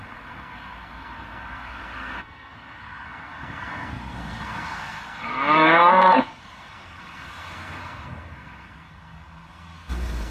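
A cow mooing once, a short call about five and a half seconds in.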